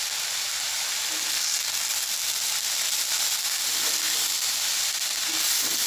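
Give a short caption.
Chopped banana stem sizzling as it stir-fries in a black kadai, with a spatula stirring and scraping through it and a few light clicks.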